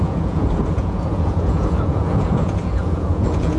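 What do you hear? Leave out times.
Tram running along its track: a steady rumble of steel wheels on the rails.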